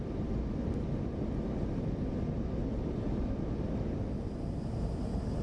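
Steady low rumble inside an Airbus A350 cabin during descent on approach: airflow and engine noise.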